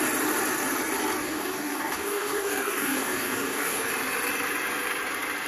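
1/10-scale RC crawler's electric motor and drivetrain running, a steady mechanical noise that slowly fades.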